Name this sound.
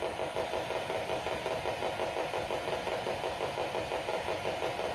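pulsing hum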